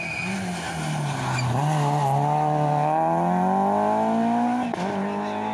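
Peugeot 208 rally car engine dropping and wavering in pitch as the car slows into a hairpin, then revving up steadily as it accelerates out. About four and a half seconds in there is a sharp crack at an upshift, and the engine note steps down slightly and climbs again as the car pulls away.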